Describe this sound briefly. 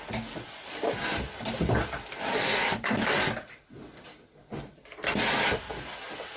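Ironing a shirt with a steam iron: the iron slides and rubs over the cloth, with repeated knocks and clatter as it is lifted and set back down on the wooden table.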